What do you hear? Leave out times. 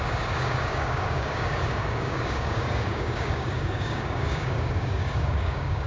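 Jet engines of a Boeing 737-700 (CFM56-7B turbofans) running loud as the airliner rolls along the runway past the listener, a deep rumble with a broad rushing noise.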